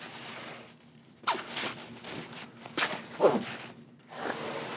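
Nylon backpack straps being pulled through plastic buckles, with the pack's fabric rustling under the hands: a few quick zip-like tugs, the sharpest about three and a half seconds in.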